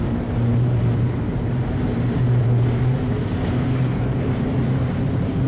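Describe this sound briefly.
Locomotive running at speed, heard from on board: a steady low engine drone whose pitch drifts slowly, over a constant rush of wheel, rail and wind noise.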